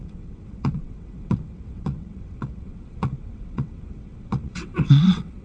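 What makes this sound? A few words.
footsteps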